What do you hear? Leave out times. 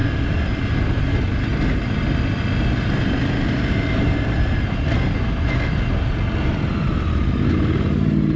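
Motorcycle engine running at trail-riding speed on a dirt track, its pitch rising and falling as the throttle opens and closes, over a steady low rush of wind noise.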